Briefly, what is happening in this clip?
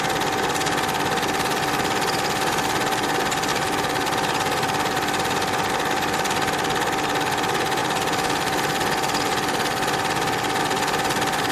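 Steady mechanical whirring and clatter of a cine film projector running, with a constant whine.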